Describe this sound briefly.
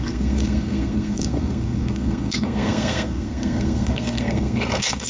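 Close-miked chewing and mouth clicks of someone eating chicken noodles, over a steady low hum.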